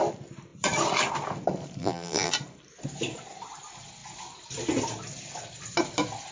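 A spoon stirring raw chicken through a wet crushed-onion and tomato masala in an aluminium kadai: soft squelching and rustling, with irregular sharp clinks and scrapes of the spoon against the pan. There is a quieter pause around the middle.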